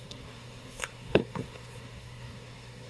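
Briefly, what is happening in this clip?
Sharp plastic clicks and taps from a DJI Osmo Action camera and its removable battery being handled.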